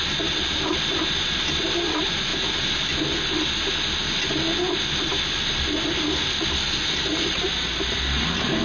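Steady rushing noise picked up by a radio-controlled off-road car's onboard camera, with a rising motor whine near the end as the car is given throttle.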